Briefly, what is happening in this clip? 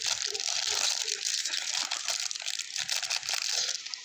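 Foil snack packet crinkling as it is handled and snipped open with scissors, a continuous rustle of many small crackles.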